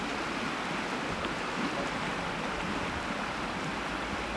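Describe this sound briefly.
Shallow river rushing over stones, a steady even rush of water.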